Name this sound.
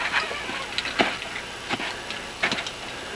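clicks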